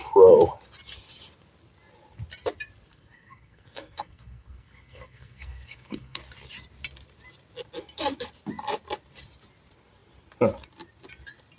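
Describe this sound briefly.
Bicycle handlebar tape being stretched and wound around a drop handlebar by hand: faint, intermittent rubbing and crinkling with scattered small clicks.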